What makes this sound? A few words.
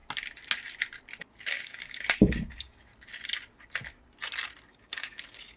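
toy car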